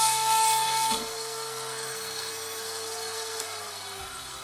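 CNC router spindle cutting into wood: the loud cutting noise stops about a second in as the power to the machine is cut, leaving the router's whine, which from about three and a half seconds slowly falls in pitch as the router spins down.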